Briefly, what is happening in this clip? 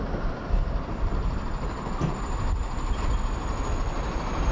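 Electric tram running on its rails, heard from inside the car: a heavy low rumble from the wheels with a thin high whine from the drive that slowly falls in pitch.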